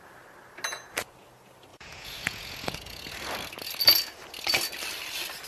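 Nearly quiet for about two seconds, with a few faint clicks. Then a BMX bike rolls on a concrete skatepark surface, with a series of sharp clicks and knocks from the bike.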